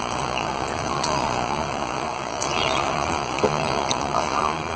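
Twenty-eight parrots (Australian ringnecks) chattering softly and faintly while feeding, with a few sharp clicks, the loudest about three and a half seconds in.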